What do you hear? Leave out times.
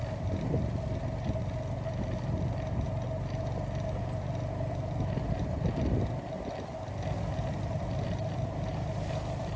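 A motor vehicle running steadily: a constant whine over a low rumble.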